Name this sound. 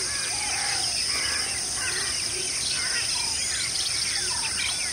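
birds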